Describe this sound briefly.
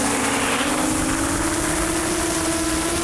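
Electric motors and propellers of a multirotor RC drone whining in flight, heard from its onboard camera with wind noise.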